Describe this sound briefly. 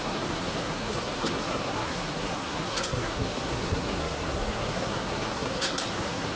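Steady rush of running water throughout, with aluminium foil crinkling as hands handle it.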